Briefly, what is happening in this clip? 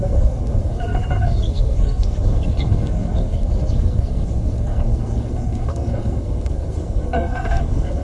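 Scattered high chirps and twitters of American goldfinches.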